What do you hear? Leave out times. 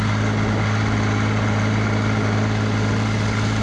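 John Deere 3140 tractor's six-cylinder diesel engine running steadily under load while driving on the road with a loaded trailer, heard close from the bonnet, over a steady hiss of tyre and road noise.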